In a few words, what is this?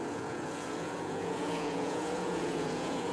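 race car engine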